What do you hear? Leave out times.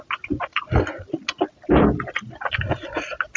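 Close-miked open-mouth chewing and lip-smacking of chicken curry and rice eaten by hand: a quick, irregular run of wet clicks.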